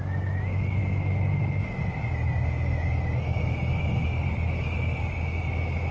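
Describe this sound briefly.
Wind rush on the microphone of a moving motorcycle, over the low steady drone of engine and tyres on the highway.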